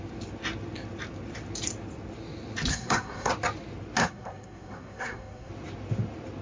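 Old car wiring loom being handled by hand: light rustles and small clicks of wires and plastic connectors, with two sharper clicks in the middle. A faint steady hum runs underneath.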